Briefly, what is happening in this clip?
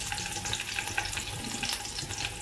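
Chopped onion frying in hot oil in a non-stick pan: a steady sizzle full of fine crackles, with the pieces stirred by a silicone spatula.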